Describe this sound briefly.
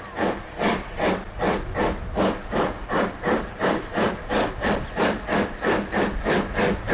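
Midland Railway 4F 0-6-0 steam locomotive approaching under steam.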